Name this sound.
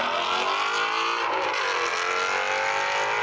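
car engine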